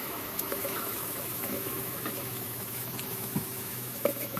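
Soft rustling and scattered small clicks as a cat shifts about on cloth bedding in a cardboard box, with a couple of sharper ticks near the end.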